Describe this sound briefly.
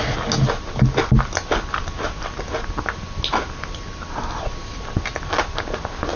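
Close-miked chewing and crunching of snacks soaked in milky strawberry shaved ice, wet mouth sounds mixed with crisp crackles.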